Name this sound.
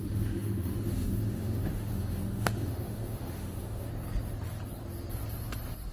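engine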